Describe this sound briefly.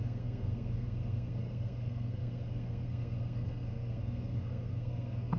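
Eating large cooked prawns by hand: scattered clicks and small cracks as the shells are peeled and bitten, with chewing, over a steady low hum.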